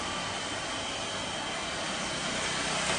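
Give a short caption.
Boeing 737 jet engines at takeoff thrust during the takeoff roll.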